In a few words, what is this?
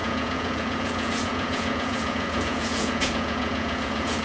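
metal shaper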